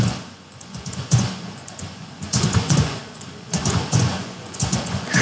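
Computer keyboard keys clicking in short runs of taps, about one run a second, as a line of text is pasted and Enter is pressed over and over.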